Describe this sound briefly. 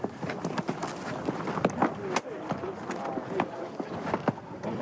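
Outdoor ski-race ambience.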